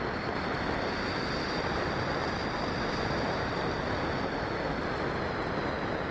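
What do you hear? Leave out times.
Onboard sound of a Multiplex Easystar 2 model plane in flight: the electric motor and pusher propeller running with a high whine that wavers slowly in pitch, over a steady rush of wind and airframe noise.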